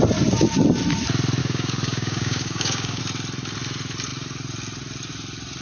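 A motorcycle engine running steadily and slowly fading away, after a louder, jumbled stretch in the first second or so.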